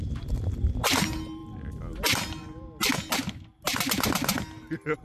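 Q Sugar Weasel AR-15 in 5.56 with a muzzle brake, firing a string of sharp, loud shots. They come about a second apart at first, then quicken into a fast run of shots about four seconds in.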